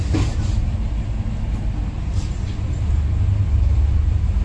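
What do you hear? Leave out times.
Steady low rumble of a moving passenger train heard from inside the coach.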